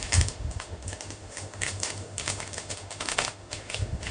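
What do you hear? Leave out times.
Crinkly plastic packaging being handled, making runs of quick crackles and clicks, with a few dull bumps along the way.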